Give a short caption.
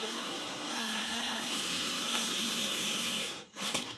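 Cordless drill-driver running a hole saw through 4 mm 6061 aluminium plate, the motor pitch wavering under load.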